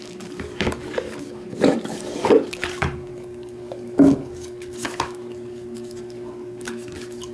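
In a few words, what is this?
shrink wrap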